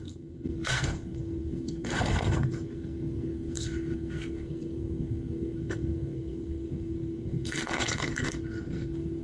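Crisp, hollow batter shell of deep-fried perilla leaves cracking and crunching as fingers break it open: two sharp cracks about a second apart near the start, a longer crackle around two seconds in, and another crackly break near the end. A faint steady hum runs underneath.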